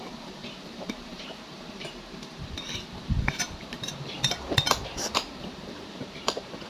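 Metal spoon clinking and scraping against a glass bowl while scooping food: a scatter of light clicks, most of them in the middle seconds.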